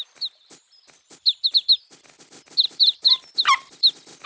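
Goslings peeping: short high chirps that fall in pitch, coming in quick runs of two to four, with light pattering ticks between them. Near the end come two longer wavering calls.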